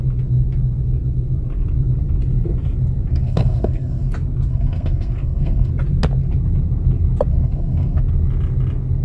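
Car cabin noise while driving slowly: a steady low engine and road rumble, with a few sharp clicks, the loudest about three and a half seconds in.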